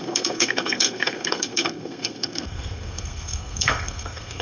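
Electrical tape being pulled off the roll and wrapped around an extension cord's wires: faint, irregular crackling and clicks.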